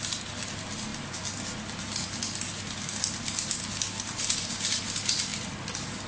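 Granulated seasoning being shaken from a small sachet, pattering in light irregular ticks onto fish in coconut milk in a steel pan, tailing off near the end, over a low steady hum.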